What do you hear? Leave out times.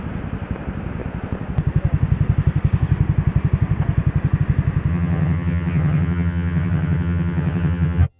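Motorcycle engine idling.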